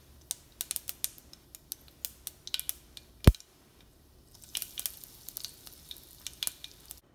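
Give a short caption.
Mustard, carom and cumin seeds popping and crackling in hot oil as they temper: a quick, irregular scatter of sharp pops with two louder cracks.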